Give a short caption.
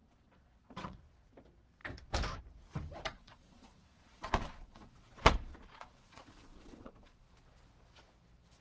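Scattered knocks and clunks, about half a dozen spread irregularly.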